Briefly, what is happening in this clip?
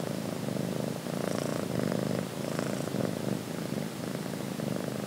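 Soft, steady purring of a mother cat nursing newborn kittens.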